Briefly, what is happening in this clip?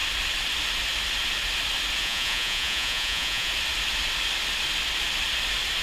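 Steady rain falling on a town, an even, unbroken hiss.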